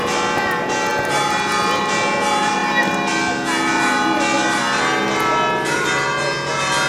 San Salvatore GE, Italie - Basilica San Salvatore dei Fieschi
On the forecourt of the church, after the service, children are running with the bells ring.
Sur le parvis de la basilique, après la messe, des enfants courent et les cloches sonnent.
30 October, ~12:00